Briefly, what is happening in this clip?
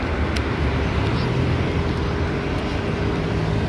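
Steady road traffic noise, cars and buses going by.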